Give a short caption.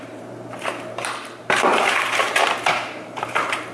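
Wooden spatula tossing shrimp and potatoes in butter sauce in a disposable aluminum foil pan: irregular scrapes, rustles and sharp clicks of the foil and shells, in bursts with quieter gaps.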